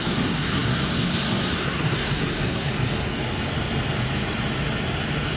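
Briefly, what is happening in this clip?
Steady airy hiss.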